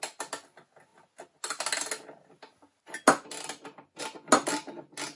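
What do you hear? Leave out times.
Ratchet wrench clicking in short runs, with metal clinks, as nuts are tightened on a steel case-splitting plate to spread an aircraft engine's crankcase halves apart.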